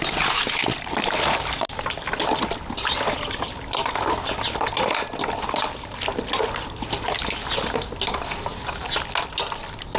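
Wet squelching and slapping of hands kneading oiled, spice-coated pieces of camel head in a large stainless steel bowl, in an irregular stream of short strokes.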